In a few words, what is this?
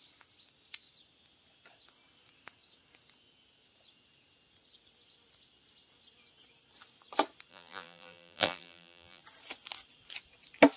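bamboo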